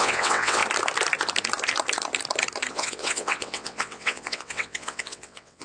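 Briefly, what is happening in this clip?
Audience clapping.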